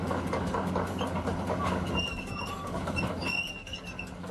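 Crawler excavator travelling: its steel tracks clank and rattle over a steady diesel engine hum, with brief high squeals from the track links a couple of times.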